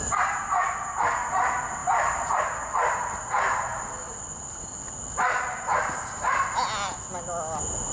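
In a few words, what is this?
dog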